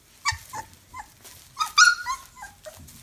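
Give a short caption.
Three-week-old borzoi puppies giving many short, high squeaks and whimpers, with scattered soft knocks.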